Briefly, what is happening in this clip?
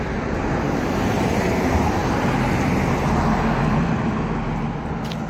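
Street traffic with a van passing close by.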